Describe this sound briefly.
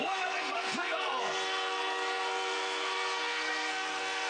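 Arena crowd cheering a goal.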